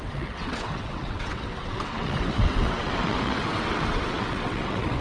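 Small sea waves washing against the shore, with a swell of surf in the middle. Wind buffets the microphone, with one low thump.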